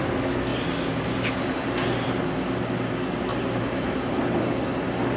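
Steady machinery hum with a few faint clicks and taps, the kind of sound made by a machine tool or a shop left under power.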